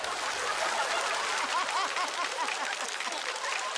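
Studio audience applauding, with scattered laughter mixed in.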